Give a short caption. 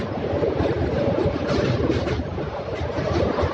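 Express train running at speed, heard from an open carriage doorway: a steady rumble with the rapid clatter of wheels over the rails.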